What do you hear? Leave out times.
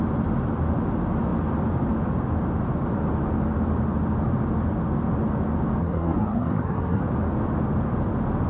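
Steady, unbroken noise of an Embraer ERJ-145's two Rolls-Royce AE 3007 turbofan engines and rushing air, heard from inside the aircraft in flight, with a low hum running under it.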